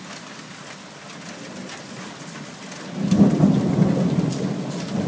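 Steady rain with scattered drop ticks. About three seconds in, thunder from a nearby lightning strike breaks in suddenly and swells into a loud rumble that keeps going.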